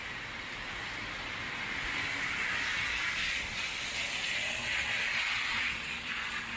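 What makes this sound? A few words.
wet street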